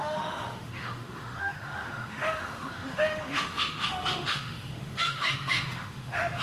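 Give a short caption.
Chickens clucking and cackling.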